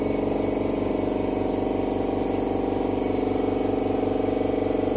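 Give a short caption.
Radiator power-flushing machine's electric pump running steadily, forcing water through the central-heating radiator circuit.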